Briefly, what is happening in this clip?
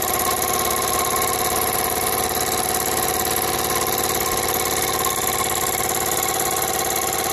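Jensen 25GR toy steam engine running steadily under steam, its flywheel turning a small belt-driven generator.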